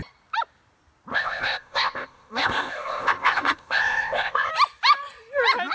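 A small dog giving a rapid series of short, high-pitched yips and whines. A brief burst of rustling noise comes right at the start.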